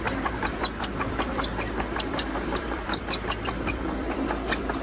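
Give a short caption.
Heavy earthmoving machinery's diesel engine running steadily.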